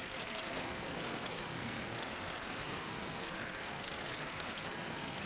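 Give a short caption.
An insect calling.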